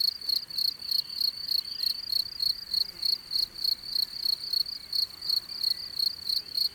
Corbonod, France - Locusts
Locusts are singing in the grass during a hot summer evening in Corbonod, a small village where grape vine are everywhere and beautiful.
June 2017